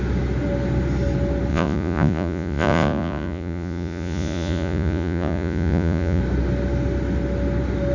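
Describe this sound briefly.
JCB hydraulic excavator's diesel engine running steadily under load as the bucket digs a trench.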